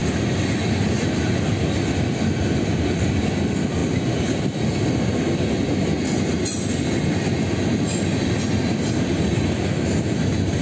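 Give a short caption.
Freight train of hopper cars rolling past close by: a steady, loud rumble of steel wheels on the rails.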